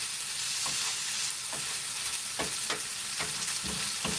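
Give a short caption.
Sliced onion and bacon bits sizzling in a frying pan, a steady high hiss, while a wooden spoon stirs through them with scattered clicks and scrapes against the pan.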